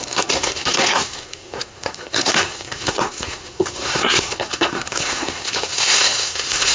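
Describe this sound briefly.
Scissors slitting the packing tape on a cardboard box, with tape tearing and the cardboard flaps scraping and rustling as they are pulled open: a run of irregular rasping strokes.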